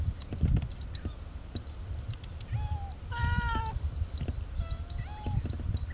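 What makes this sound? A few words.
cat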